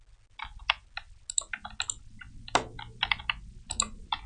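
Computer keyboard keys and mouse buttons clicking in quick, irregular succession as shortcuts are pressed.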